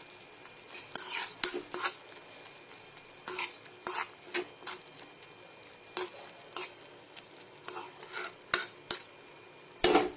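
Spatula stirring Maggi noodles in a kadai, with irregular sharp clinks and scrapes of the spatula against the pan, the loudest near the end. A faint sizzle of the cooking noodles runs underneath.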